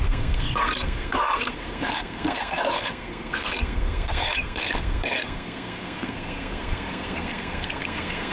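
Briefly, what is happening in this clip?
Metal spoon stirring and scraping sauce around a metal frying pan, in quick runs of strokes.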